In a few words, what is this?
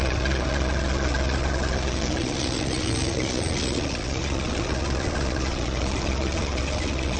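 tractor engine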